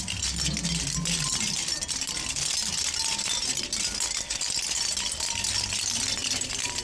bonifazius, bürknerstr. - muschellampe
20.02.2009 17:00 muschellampe / shell lamp
Berlin, Deutschland